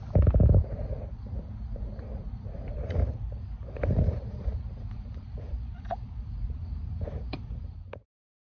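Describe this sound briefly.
Low steady rumble inside a car, with scattered knocks and bumps from a handheld phone.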